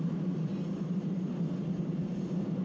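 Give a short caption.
Seoul Subway Line 3 train running through a tunnel, heard from inside the car.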